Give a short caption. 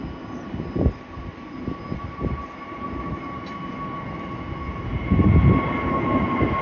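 Jet airliner engines running.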